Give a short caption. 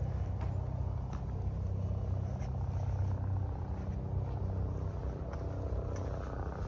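A low, steady engine hum.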